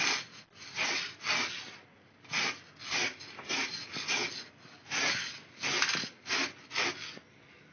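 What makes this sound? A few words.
spray can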